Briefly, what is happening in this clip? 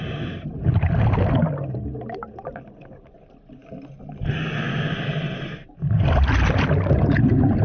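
A scuba diver's breathing through a regulator, heard underwater.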